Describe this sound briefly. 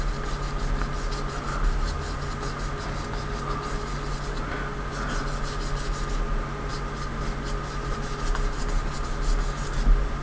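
A paintbrush scrubbing and stroking acrylic paint across the painting surface, heard as a soft, repeated scratchy rubbing.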